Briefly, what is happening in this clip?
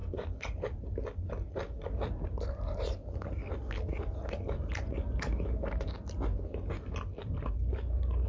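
A person chewing and crunching food close to the microphone, with many sharp wet mouth clicks and smacks throughout, over a steady low hum.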